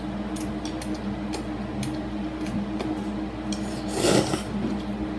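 Chopsticks clicking lightly against ceramic bowls during noodle eating, with one louder slurp of noodles about three and a half seconds in.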